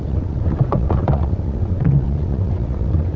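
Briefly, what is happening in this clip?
Low steady rumble with a few faint clicks and taps scattered through it.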